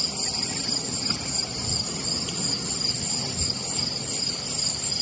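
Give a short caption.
Insects chirping steadily in the meadow grass, a high pulsing trill that repeats evenly, with irregular low rumbles of wind on the microphone.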